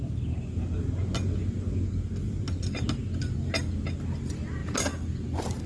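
Light clicks and knocks of folding camp-furniture metal poles being handled in a mesh stuff sack, with a sharp click about four and a half seconds in and a ringing metallic clink near the end.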